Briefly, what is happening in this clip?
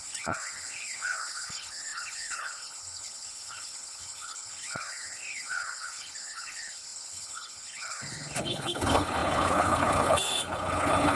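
Birds chirping.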